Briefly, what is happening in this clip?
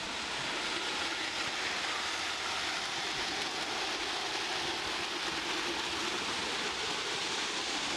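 Model trains running on a layout.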